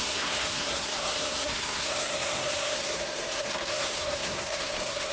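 Oxy-acetylene welding torch flame hissing steadily while it melts a bead of filler rod into a steel plate, with a faint steady high tone through the hiss. It begins abruptly.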